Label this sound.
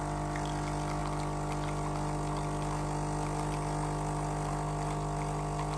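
espresso machine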